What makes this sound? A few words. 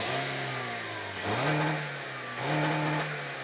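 car engine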